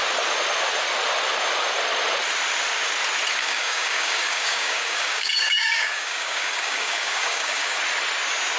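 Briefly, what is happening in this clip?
Steady rushing of a nearby rocky forest stream.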